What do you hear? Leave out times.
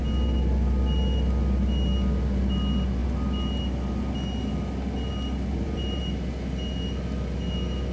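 Road roller's diesel engine rumbling steadily while its reversing alarm beeps at an even pace.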